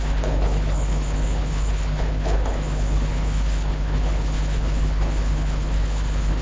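Stylus writing on an interactive display screen, a few faint soft scratches and taps, over a steady low electrical hum.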